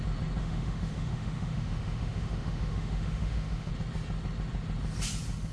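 A moving road vehicle heard while driving: steady low engine and road rumble, with a short hiss about five seconds in.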